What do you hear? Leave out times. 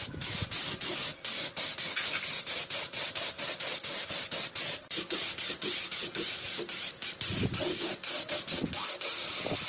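Gravity-feed spray gun hissing as it sprays paint, with many brief interruptions.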